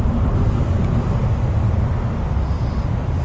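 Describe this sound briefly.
Steady low rumbling background noise with no distinct events in it.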